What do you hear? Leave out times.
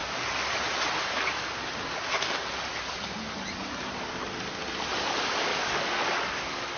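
Sea waves washing.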